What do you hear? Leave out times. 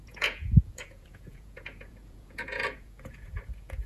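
A Perplexus plastic sphere maze being turned in the hands: the small ball inside rattles and rolls along the plastic tracks in several short clattering bursts, with a few dull knocks of the hands shifting on the plastic shell.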